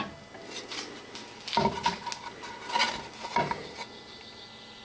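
Hard metal parts clinking and knocking as they are handled on a workbench: a few sharp clinks with a short ring, the loudest about two seconds in and again near three and a half seconds.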